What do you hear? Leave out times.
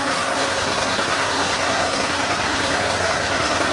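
A short steady hum.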